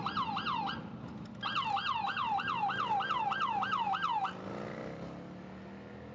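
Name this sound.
police siren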